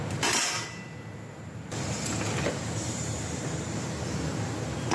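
Kachoris deep-frying in hot oil in a kadhai, with a steady sizzle that grows louder about two seconds in. A metal slotted spoon clatters against the pan about half a second in and again near the end.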